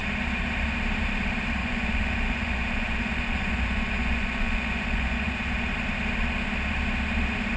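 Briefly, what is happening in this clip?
Unimog driving steadily at about 60 km/h: its engine and drivetrain run at a constant drone with tyre noise on the snowy road. The sound holds steady throughout, with no change of speed or gear.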